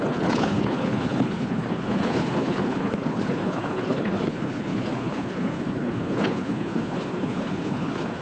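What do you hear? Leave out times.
Surf breaking and rushing, with wind buffeting the microphone and the twin Mercury outboard engines of a center-console boat running underneath as it crosses the waves.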